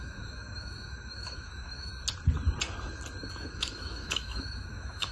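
Close-miked eating and food-handling sounds: a string of sharp clicks and smacks from the mouth and fingers working the food, with one dull thump a little after two seconds. A steady high whine runs underneath.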